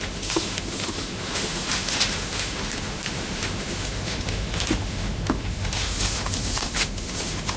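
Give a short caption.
A sheet of paper rustling and crinkling in short, irregular bursts as it is handled, over a low steady hum.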